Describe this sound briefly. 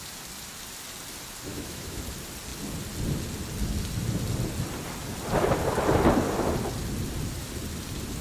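Thunder rolling and rumbling again and again over a steady hiss of rain.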